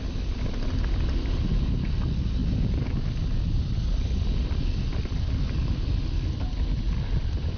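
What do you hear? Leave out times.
Wind buffeting an action camera's microphone on a fast mountain-bike descent, mixed with the tyres rumbling over a dirt trail. Scattered knocks and rattles from the bike over bumps.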